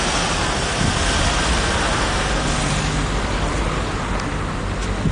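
Street traffic: cars passing on the road, a steady rumble of engines and tyres.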